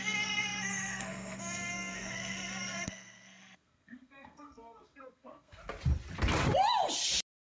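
A tabby cat, held up under its front legs, yowls in long wavering cries for about three and a half seconds; the sound cuts off suddenly. Near the end comes a louder burst of voice-like cries that rise and fall in pitch.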